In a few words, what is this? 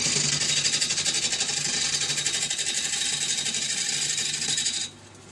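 wood lathe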